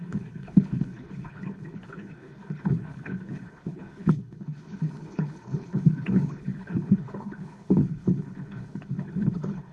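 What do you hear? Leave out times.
River water slapping and gurgling against a boat's hull as it drifts down a fast river, with frequent irregular knocks and splashes.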